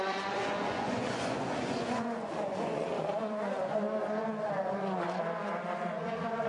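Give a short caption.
Ford Fiesta WRC's turbocharged 1.6-litre four-cylinder engine at full race pace, revving up and down over rapid gear changes and throttle lifts, with occasional sharp pops from the exhaust.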